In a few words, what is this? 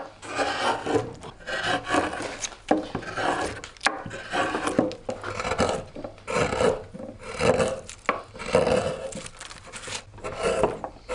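carving gouge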